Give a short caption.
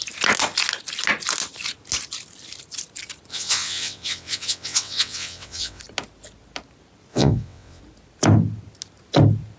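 Purple glossy slime being squeezed out of a plastic container and kneaded by hand, making sharp sticky clicks and pops.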